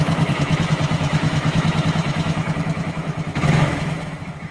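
Hero Glamour's single-cylinder four-stroke engine idling with a steady, rapid putter at about 1,500 to 2,000 rpm. It is briefly louder just before four seconds in, then fades away near the end.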